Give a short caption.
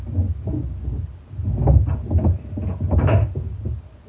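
Clicks and knocks of things being picked up and set down.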